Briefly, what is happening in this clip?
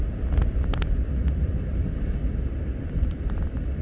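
Vehicle engine running with a steady low drone, heard from inside the cab while driving slowly through snow.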